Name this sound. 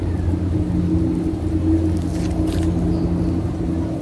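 engine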